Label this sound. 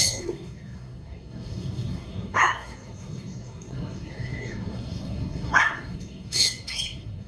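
macaw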